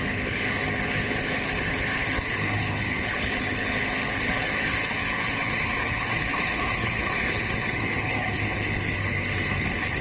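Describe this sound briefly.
2007 Ducati Monster S4RS's 998 cc L-twin engine with a Termignoni exhaust, running at speed, its pitch rising and falling with the throttle through a series of curves. Wind noise over the microphone.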